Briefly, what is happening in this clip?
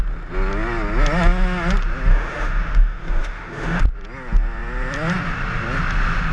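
Motocross bike engine revving up and dropping back again and again as the rider accelerates and shifts through the gears, with wind buffeting the helmet-mounted microphone.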